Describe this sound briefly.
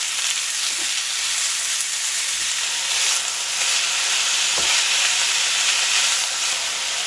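Sliced onion and pork frying in a hot nonstick pan with a steady sizzle while being stirred with a wooden spatula.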